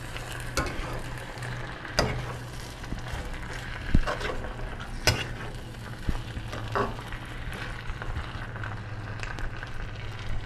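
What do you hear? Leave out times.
Saltfish (salted cod) with onion, tomato, scallion and pepper frying in vegetable oil, sizzling steadily, while a utensil stirs and now and then clicks and scrapes against the pan.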